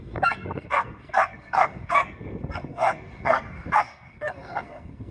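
Young dog barking repeatedly in short, sharp barks, about two a second, with a brief pause near the end.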